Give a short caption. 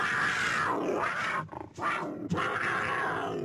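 Cougar (mountain lion) calling: two long, loud calls with a short break between them.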